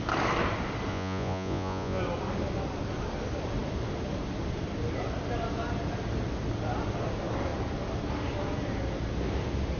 "Evening with storm, dog and rain in the time of COVID19" Soundscape
Chapter LXXVIî of Ascolto il tuo cuore, città. I listen to your heart, city
Friday May 15th 2020. Fixed position on an internal terrace at San Salvario district Turin, sixty six days after (but day twelve of Phase II) emergency disposition due to the epidemic of COVID19.
Start at 8:43 p.m. end at 9:20 p.m. duration of recording 36’53”